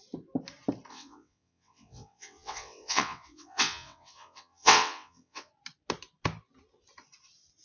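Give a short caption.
Plastic top case of an ASUS X553M laptop being pried at its edge: irregular clicks, small snaps and short scraping rasps as the tool works under the plastic and its clips, with a few louder snaps.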